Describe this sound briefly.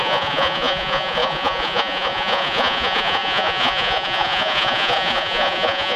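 Lionel 390E Standard Gauge tinplate locomotive hauling a ten-car train of metal reefer cars over tubular steel track: a steady rolling rattle of wheels on the rails with a constant whine from the motor and gears.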